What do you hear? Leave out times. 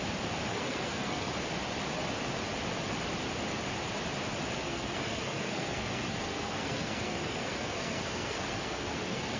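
Swollen, muddy forest stream rushing steadily, a continuous even wash of fast-flowing water.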